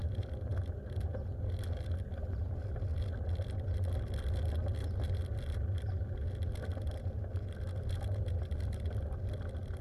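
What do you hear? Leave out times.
Steady low rumble of a vehicle moving along a paved road, unchanging throughout with no clear engine revs.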